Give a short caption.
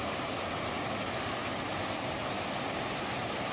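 Steady rushing of a shallow river flowing over rocks, an even unbroken wash of water noise.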